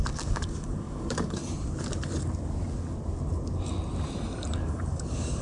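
Steady low rumble of wind on the microphone, with a few small clicks and rustles as hands thread a piece of bait shrimp onto a fishing hook.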